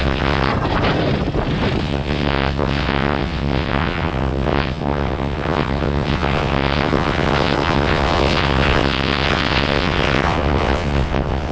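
Dirt bike engine running while riding, heavily buried in wind rumble buffeting the helmet camera's microphone.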